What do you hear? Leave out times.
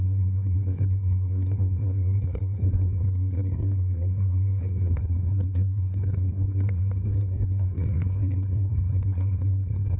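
Steady low rumble of wind and road vibration picked up by a bicycle's seat-post-mounted GoPro Hero 2 while riding quickly, with no distinct events.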